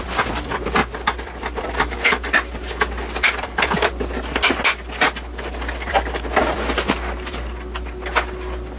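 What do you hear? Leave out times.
Plastic clicks, taps and knocks of an aftermarket TRD Pro-style grille being pushed into a truck's plastic front bumper cover, its clips snapping into place.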